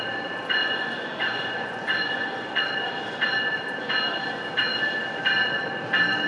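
Electric commuter train's warning bell ringing steadily, struck about one and a half times a second, over the low rumble of the train pulling into the station platform.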